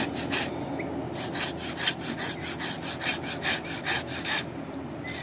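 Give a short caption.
Hand saw cutting through a log in quick, regular back-and-forth strokes, with a couple of short pauses.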